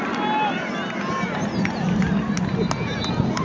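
Indistinct voices of players and spectators calling and talking across an open soccer field, several overlapping, too distant for words to be made out, over steady outdoor background noise.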